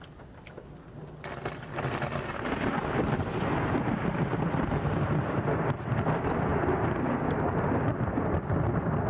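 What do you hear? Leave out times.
Thunderstorm: long rolls of thunder over rain.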